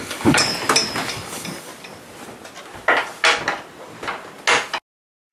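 Several sharp knocks and thumps with soft rustling between them, the loudest near the end. The sound then cuts off abruptly to dead silence about four and a half seconds in.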